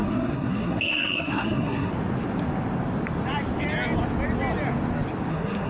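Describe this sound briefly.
Distant shouts and calls from rugby players and sidelines around a scrum.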